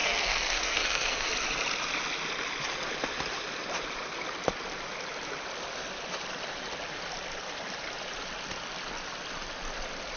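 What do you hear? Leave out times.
A small brook running steadily.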